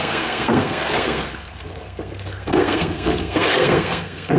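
Plastic packaging crinkling and rustling as a set of cooking spoons is pulled out of a cardboard box, with a sharp knock shortly after the start and another near the end.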